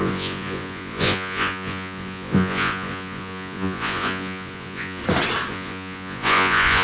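Footsteps crunching and scraping on a concrete stairwell strewn with broken glass, plaster and brick rubble. The steps come roughly every second and a bit, often as pairs, and the loudest, longest crunch comes near the end.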